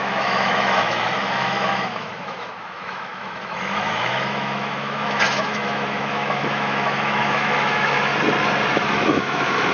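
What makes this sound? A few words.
tractor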